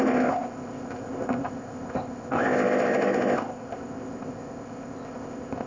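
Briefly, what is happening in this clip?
Electric home sewing machine running in two short bursts of stitching through fabric.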